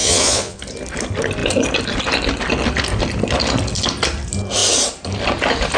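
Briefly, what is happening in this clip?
Close-miked slurping of saucy instant noodles, with chewing between slurps.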